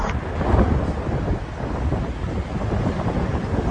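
Wind buffeting the microphone: a steady, fluctuating low rumble with no distinct event.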